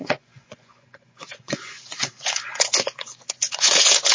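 Trading cards handled with small clicks and rustles, then a loud crinkling tear near the end as a foil card-pack wrapper is torn open.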